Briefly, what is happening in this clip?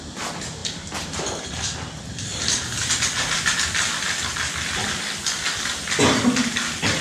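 Aerosol spray paint cans hissing in repeated bursts as they are sprayed onto a wall, with short sharp clicks and rattles in between.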